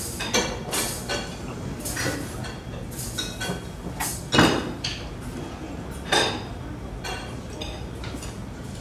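Irregular clinks, knocks and clatter of dishes and cutlery, with the loudest knocks about four and a half and six and a half seconds in.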